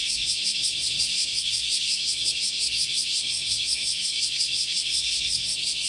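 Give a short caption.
Bear cicadas (kumazemi) singing in chorus.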